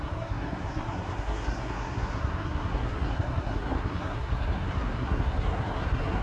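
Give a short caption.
Motorcycle engine running at low speed in dense traffic, with other motorbikes and trucks around.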